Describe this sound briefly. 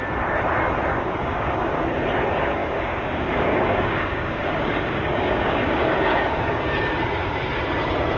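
Airbus A320 airliner's CFM56 jet engines on landing.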